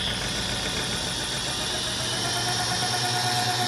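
Wind-turbine generator spun on a bench test rig, running with a steady mechanical hum and whine as its speed is being raised. A new, higher steady tone comes in about two and a half seconds in.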